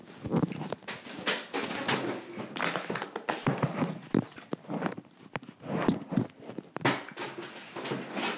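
Handling noise on a phone's microphone: rubbing and rustling with a scatter of sharp clicks and knocks as the phone is moved about and set in place on a desk.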